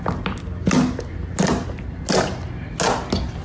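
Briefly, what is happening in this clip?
Fluffy slime popping and crackling as hands press, poke and stretch it.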